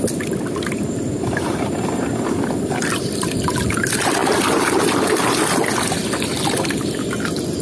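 Muddy water in a plastic tub splashing and dribbling as a toy car is dipped into it and lifted out by hand, with a louder stretch of splashing about three and a half to five and a half seconds in.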